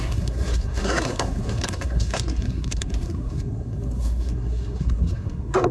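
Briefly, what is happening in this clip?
Hands splashing lightly in shallow lake water among dead branches.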